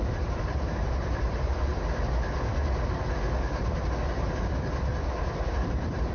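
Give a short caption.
Diesel freight locomotives running, a steady low rumble with a constant hum above it that holds level throughout.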